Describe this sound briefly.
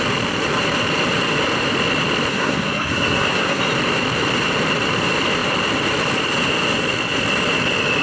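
Boucher petrol blow torch burning steadily: an even rushing hiss of the pressurised flame with a steady high whistle over it.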